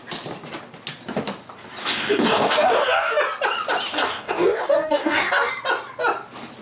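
A person laughing hard in repeated bursts, quieter at first and growing loud about one and a half seconds in.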